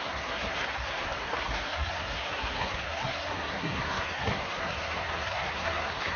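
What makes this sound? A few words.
stream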